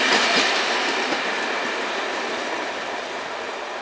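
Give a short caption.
Diesel locomotive horn.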